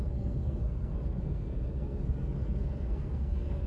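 Steady low rumble of a car driving at speed, heard from inside the cabin: engine and tyre-on-road noise, unchanging throughout.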